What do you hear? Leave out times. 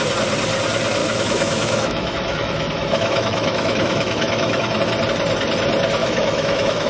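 Steady workshop machine noise, a constant mechanical running sound with an even hum that carries on without a break.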